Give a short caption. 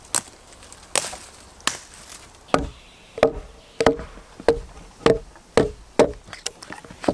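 Wolfgangs W1 full-tang knife chopping and splitting wood.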